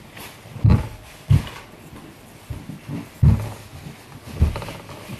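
Four dull thumps, spaced one to two seconds apart, with faint knocking between them.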